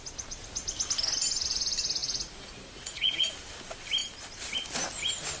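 Forest songbirds singing. A series of high notes speeds up into a fast trill, then a bird repeats short chirps about twice a second.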